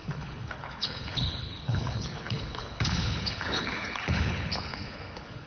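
Table tennis rally: the celluloid-type ball clicking off bats and table at an irregular pace, with a few heavier footfalls and brief high shoe squeaks on the sports-hall floor as the standing player moves.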